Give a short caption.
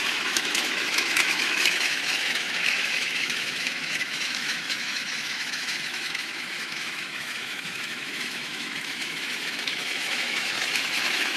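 Battery-powered Trackmaster toy train running on plastic track: a steady motor whir with fine rapid clicking from the wheels and coaches, swelling and fading as it goes around the layout.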